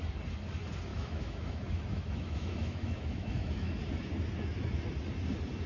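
BNSF freight train of covered hopper cars passing at speed: the wheels on the rails and the cars make a loud, steady low rumble.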